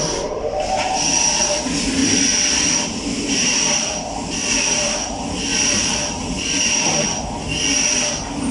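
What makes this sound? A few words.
rubbing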